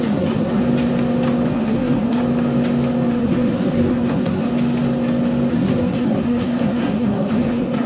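Motorized treadmill running steadily with a constant electric hum, while a Bernese Mountain Dog puppy's paws tick faintly on the moving belt.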